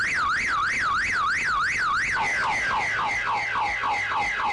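Very loud siren from the built-in speaker of a Hikvision iDS-2SK8144IXS-D/J PTZ camera: its anti-vandal alarm, set off by the shock-detection sensor when the camera is shaken. A wail rising and falling about three times a second switches, a little over two seconds in, to a faster series of falling sweeps, then cuts off suddenly.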